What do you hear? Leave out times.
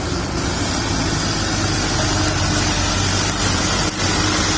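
Trucks and a motorcycle passing slowly at close range in heavy traffic, their diesel engines running low and steady.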